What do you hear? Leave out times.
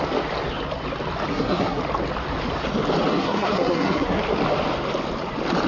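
Small sea waves washing and splashing against the breakwater rocks, with wind rumbling on the microphone.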